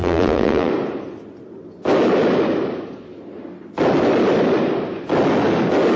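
Four loud explosion blasts about one and a half to two seconds apart, each starting suddenly and fading over a second or more.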